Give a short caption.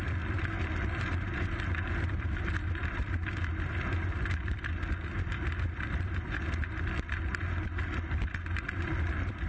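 Steady, loud low rumble of wind buffeting and road vibration picked up by a GoPro Hero 2 mounted on the seat post of a moving bicycle.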